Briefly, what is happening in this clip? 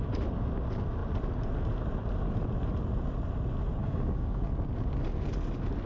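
Heavy wind buffeting on the microphone of a camera on a bicycle descending fast, mixed with tyre and road noise and scattered clicks and knocks over bumps.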